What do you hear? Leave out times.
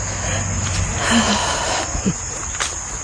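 Steady, high-pitched chorus of insects trilling without a break.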